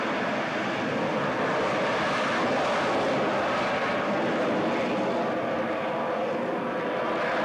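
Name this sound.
jet engine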